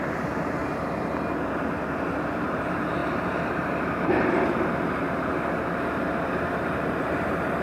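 Steady mechanical drone of a ferry's engines, even throughout, with a faint hum in it. There is a brief louder swell about halfway through.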